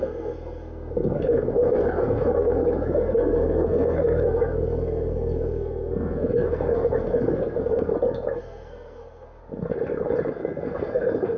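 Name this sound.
scuba bubbles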